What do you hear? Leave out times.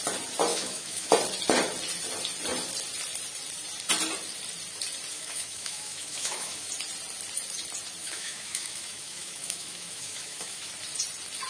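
Sliced onions and curry leaves frying in oil in a metal kadai, with a perforated metal skimmer scraping and knocking against the pan as they are stirred.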